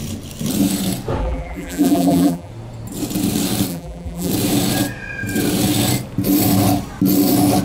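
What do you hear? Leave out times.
Steel wire brush scrubbing rust off a small rusty anvil, in back-and-forth scraping strokes.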